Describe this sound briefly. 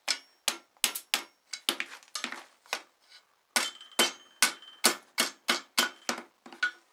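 Hand hammer striking a red-hot steel bar on the anvil horn while a scroll is turned.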